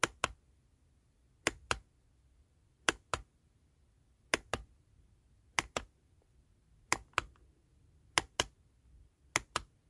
Sound effects > Objects / House appliances
CLOCKMech-Samsung Galaxy Smartphone, CU Plastic Alarm Clock, Button, Clicking Nicholas Judy TDC
A plastic alarm clock button clicking.
alarm, alarm-clock, button, click, clock, Phone-recording, plastic